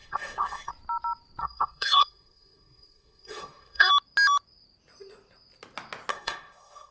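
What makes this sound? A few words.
woman crying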